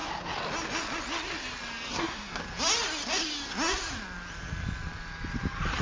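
Ultimate M5 3.5 cc nitro engine in a Mugen MBX7R 1/8 off-road buggy, revving up and falling back again and again as the buggy is driven. Toward the end there is a louder rumble and a brief loud rushing noise.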